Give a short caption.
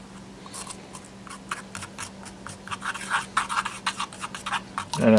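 A small brush scraping and stirring Durham's Rock Hard Water Putty powder and water in a small ceramic mixing dish. It starts as a few light clicks.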